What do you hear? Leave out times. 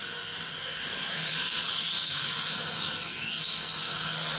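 Electric RC drift cars' motors whining, the pitch rising and falling over and over as the throttle is worked through the corners, over a steady hiss.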